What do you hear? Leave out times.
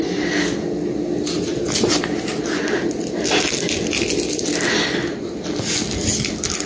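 Fabric rustling and crinkling in irregular scuffs and crackles: a chihuahua shuffling about in a fleece dog bed and handling a plush toy.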